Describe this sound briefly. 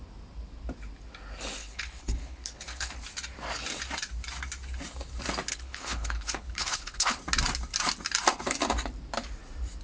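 Light metallic clicks and clinks from the parts of a Makita grease gun attachment being handled.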